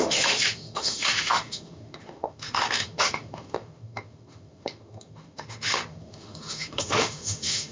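Paper rustling and short scrapes as hands lift and shift the pages of a disc-bound planner, with a sharp tap about six and a half seconds in.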